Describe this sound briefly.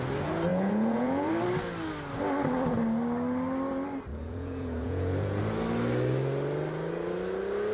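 Porsche 911 flat-six engines accelerating hard past the crowd.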